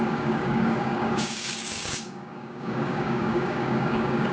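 A short hissing blast of compressed air about one and a half seconds in, lasting under a second, blowing the dust out of sawn dental stone dies. A steady machine hum runs underneath.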